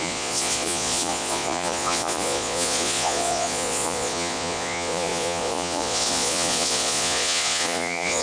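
Domestic hens clucking with short, low calls throughout, while a displaying peacock shakes his fanned train in spells of dry feather rustling, the loudest from about six and a half to eight seconds in.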